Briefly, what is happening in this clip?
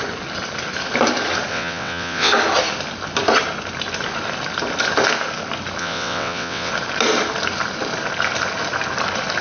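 Red curry of pork cartilage sizzling and bubbling in an aluminium saucepan as its liquid cooks down and the oil separates. A metal spoon stirs and scrapes through it, with several sharp clinks against the pot.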